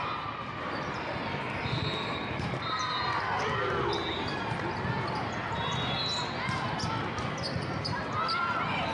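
Indoor volleyball play in a large echoing hall: sharp ball hits and short high squeaks over a steady din of many voices from players and spectators, with shouted calls about three and a half seconds in and again near the end.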